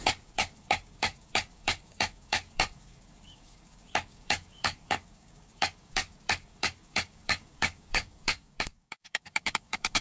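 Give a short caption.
Wood-carving chisel being driven along an outline into a wooden board by sharp, repeated taps.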